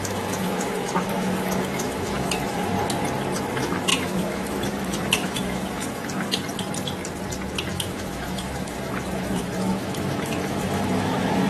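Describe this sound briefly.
Thin stream of water trickling from a bathroom sink tap into the basin, faint and steady, with many small irregular clicks over it.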